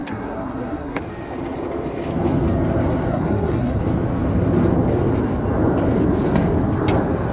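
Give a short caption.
Rustling and crumpling of a bulky fabric trailer cover being handled and shoved onto a trailer roof, with scattered small knocks and clicks from the aluminium stepladder.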